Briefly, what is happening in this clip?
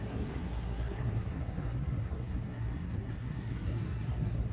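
CSX freight train's autorack and double-stack container cars rolling past: a steady low rumble of steel wheels on rail.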